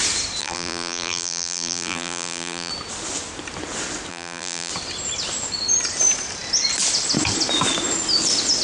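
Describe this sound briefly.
Footsteps shuffling and crunching through dry fallen leaves in woodland, with small birds chirping and whistling in the trees.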